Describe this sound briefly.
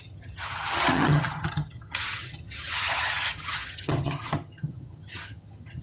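A sudsy sponge loaded with creamy pine-cleaner foam is squeezed and released by hand.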